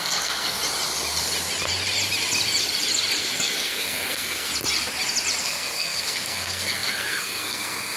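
Outdoor rural ambience: small birds chirping over a steady high insect drone, with a low rumble that swells twice. Two sharp clicks, about one and a half and four and a half seconds in.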